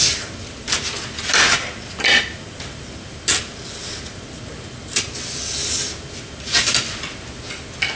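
Craft knife cutting through foam board on a self-healing mat: a series of short, irregular, faint scratching strokes, the loudest about two seconds in.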